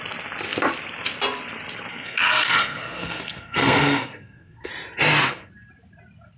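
Metal pots and utensils clinking and clattering on a gas stove, with a loud clatter about halfway through, over a steady cooking hiss that stops soon after. Two brief, duller noises follow near the end.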